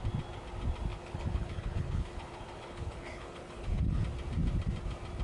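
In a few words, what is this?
jet engine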